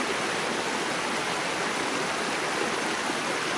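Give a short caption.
A mountain stream running steadily over rocks, a constant rushing of water.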